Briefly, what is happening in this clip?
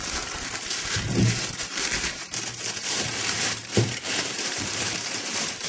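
Cardboard packaging being handled, with scattered short knocks, scrapes and rustles.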